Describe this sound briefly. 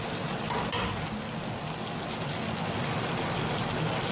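Chicken curry sizzling in a stainless steel pan on a gas burner, a steady crackle of chicken and masala cooking in their own juices without added water, growing a little louder.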